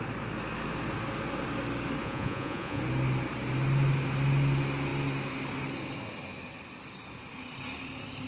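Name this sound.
bus engine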